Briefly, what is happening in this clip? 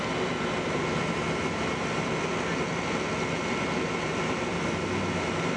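Steady engine drone of emergency vehicles idling: fire apparatus and an ambulance running in place, a constant noise with a few steady high tones through it and no siren.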